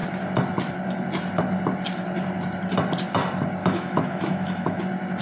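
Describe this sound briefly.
Close-up eating of raw cucumber and leafy greens: crisp crunching bites and chewing, heard as sharp irregular crunches scattered throughout, over a steady low hum.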